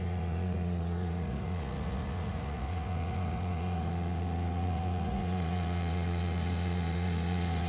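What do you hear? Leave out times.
Hangkai 6 hp outboard motor running at speed, pushing an inflatable boat: a steady, unchanging engine drone.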